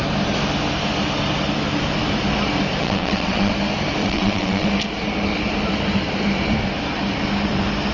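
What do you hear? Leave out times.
Vintage steel passenger cars of a train rolling past on the rails.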